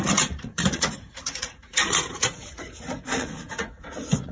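Handling noise of a phone moved close over a sheet-metal drum oven: irregular rubbing and scraping with several light clicks and knocks, stopping near the end.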